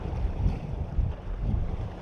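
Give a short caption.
Wind buffeting the microphone in uneven gusts, over small waves lapping at the lake shore.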